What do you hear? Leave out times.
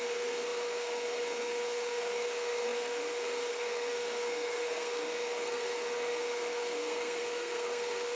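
Metal lathe running at a steady speed, its motor and spindle giving a constant whine over an even hiss, while a hand-held tool rubs and shaves the small white part spinning in the chuck.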